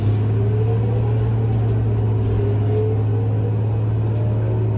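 Inside a 2000 New Flyer D40LF diesel bus under way: the Cummins ISL engine hums steadily. A whine rises with speed over a couple of seconds, then rises again near the end as the bus accelerates.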